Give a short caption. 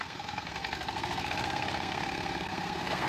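Zubr 15 hp mini tractor's diesel engine running steadily under load as it drives a rear rotary tiller through garden soil.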